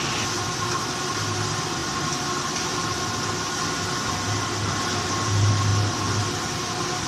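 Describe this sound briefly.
Veneer peeling line machinery running steadily: a constant mechanical rumble with a steady motor whine and a few sharp knocks.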